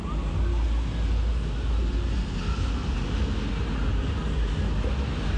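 City street ambience heard while walking: a steady low rumble of traffic, with cars passing at a crossing.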